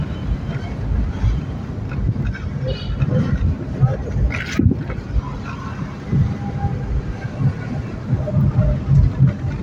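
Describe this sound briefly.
Low rumble of a car driving slowly, heard from inside the car.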